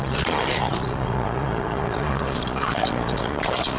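Leather tool pouches being handled, their metal D-rings, rivets and tools clinking sharply a few times over a steady low hum.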